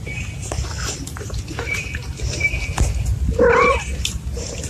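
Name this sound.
kitten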